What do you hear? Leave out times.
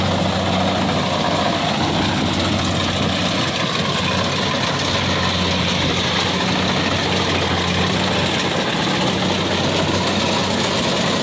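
Kubota DC-70 combine harvester running steadily while it harvests rice: the diesel engine's low, even drone over the dense clatter and rush of the cutting and threshing machinery.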